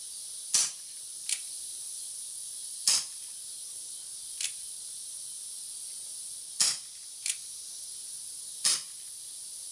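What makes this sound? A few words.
air pistol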